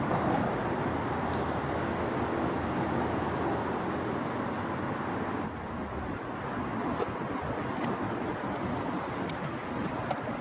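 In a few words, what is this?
background noise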